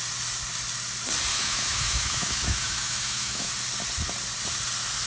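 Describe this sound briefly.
Raw seasoned chicken breasts sizzling on the hot grates of a gas grill.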